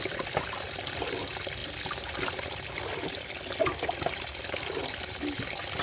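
Muddy canal water pouring steadily through gaps in a mud dam and splashing down onto a woven bamboo fish trap, a continuous rushing splash. The current carries the fish into the trap.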